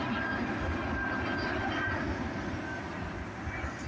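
Boeing 777-200ER twin-engine jet airliner climbing out after takeoff: steady jet engine noise with a faint high whine, slowly fading as the aircraft flies away.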